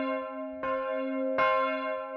Rue aux Cordiers, Longny les Villages, France - Longny au Perche- Chapelle Notre Dame de Pitié
Longny au Perche
Chapelle Notre Dame de Pitié
Volée
France métropolitaine, France